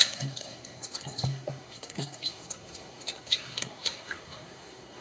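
Fingers pressing raw bread-dough balls flat on a parchment-lined baking tray: faint, scattered soft pats and light paper rustles and ticks.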